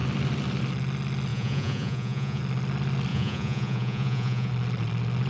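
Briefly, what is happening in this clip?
Demolition derby car engines idling on the track, with revs rising and falling now and then.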